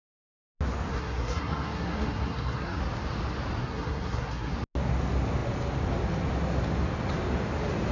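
Silent for under a second, then steady road-traffic noise with a low rumble. It cuts out for an instant about five seconds in.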